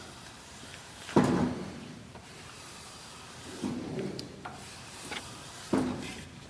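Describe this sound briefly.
A mortise axe blade being honed and handled, with quiet rubbing and a few knocks.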